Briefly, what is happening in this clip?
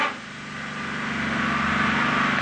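Sharp knocks and clatter of pots and pans being handled at a kitchen stove.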